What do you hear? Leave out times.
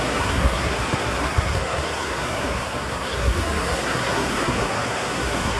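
Ocean surf breaking and washing up a sandy beach, a steady rushing hiss of white noise.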